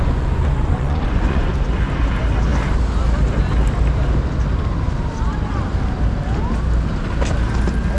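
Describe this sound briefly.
Wind rumbling on the microphone over a steady low engine drone from a motorboat on the water.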